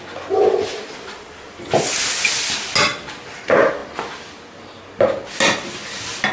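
Frying pan scraping across a tabletop, then about five sharp knocks as a kitchen knife and garlic cloves strike the pan.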